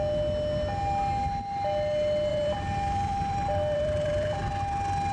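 Railway level-crossing warning alarm sounding a steady two-tone signal, a higher and a lower tone alternating, each held just under a second, the warning that a train is approaching. Underneath runs the low rumble of a diesel locomotive pulling a passenger train.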